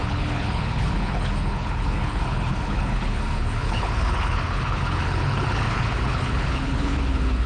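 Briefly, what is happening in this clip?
Diesel engines of heavy lorries running with a steady low rumble as trucks move slowly past at close range.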